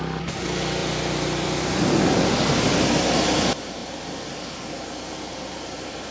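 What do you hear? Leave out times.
Generac gas pressure washer's small engine running steadily.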